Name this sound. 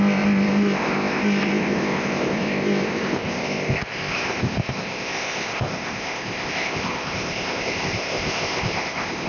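jet ski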